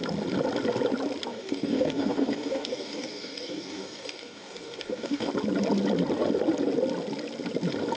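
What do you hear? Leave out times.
Scuba divers breathing through their regulators underwater.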